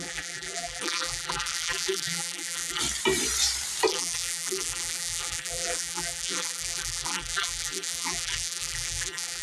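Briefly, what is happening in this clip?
Minced meat, potato cubes and vegetables sizzling in oil in a stainless steel pan while a wooden spoon stirs and scrapes through them.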